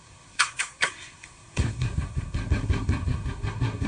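Attention-getting noises made at a puppy: a few short, high squeaks a little after the start, then a loud rapid rattling buzz of about ten pulses a second that starts near the halfway point and keeps going.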